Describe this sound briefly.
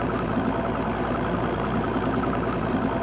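A short high beep.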